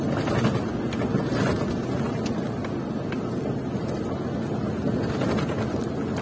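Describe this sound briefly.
Cab interior sound of a laden UD Quester GWE-330 diesel trailer truck driving at steady speed on the highway: steady engine drone and tyre and road noise, with a few brief knocks over the road.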